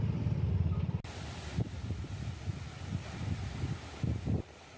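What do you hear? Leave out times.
Motorcycle engine running with a low rapid pulse.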